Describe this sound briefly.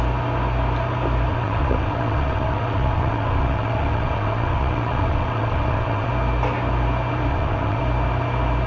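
Steady low hum of a fan motor, like an over-the-range microwave's vent fan running, with a slight pulsing underneath.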